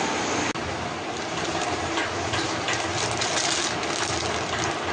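Steady background rumble and hiss, broken by a brief dropout about a second in where the recording cuts.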